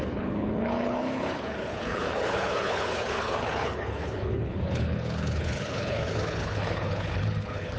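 Performance car engines running and revving, with a steady low rumble that grows louder in the second half.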